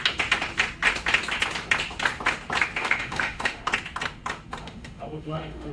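Small audience clapping, a spatter of individual hand claps that dies away about five seconds in as voices take over.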